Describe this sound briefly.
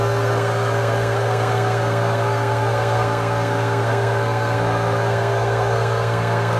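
Air compressor motor running steadily with a loud hum throughout.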